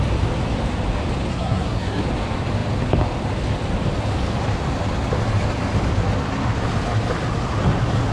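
Steady wash of noise from a rainy street: the hiss of rain over a low traffic rumble, with one sharp click about three seconds in.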